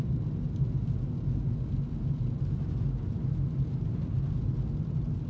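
Camper van driving, heard from inside the cab: a steady low rumble of road and engine noise.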